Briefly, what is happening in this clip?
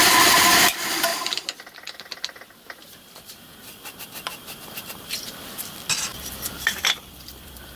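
Milling machine end mill cutting a slot in plain steel angle: a steady cutting noise with a high whine.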